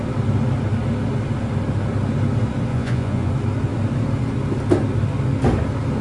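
Steady low hum of a gas stove burning under an omelette pan in a home kitchen. Three light utensil clicks come in the second half.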